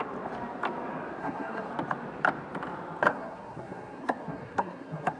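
Sharp clicks of a pipe organ console's stop controls and switches being pressed one after another, irregularly about every half second, over a faint steady hiss.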